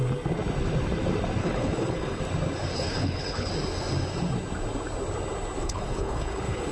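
Steady underwater rumble and hiss picked up through a dive camera's housing, with a faint high tone from about two and a half to four seconds in.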